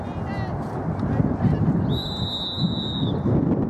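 A referee's whistle blown once in a long, steady blast about two seconds in, lasting just over a second. Geese honk briefly at the very start.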